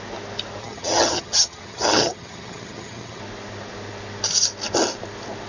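A person slurping cold thin wheat noodles (somyeon), five short slurps: three close together about half a second in, then two more near the end. A steady low hum underneath.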